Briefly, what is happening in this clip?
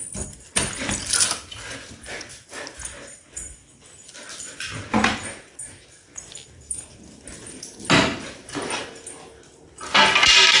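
Golden retriever carrying a long stick in its mouth, the stick knocking and scraping against the tiled floor and door frame in many short clicks and clatters.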